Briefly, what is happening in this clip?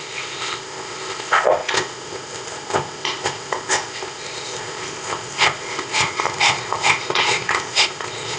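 Hand scraper scraping old glue off wooden chair joints.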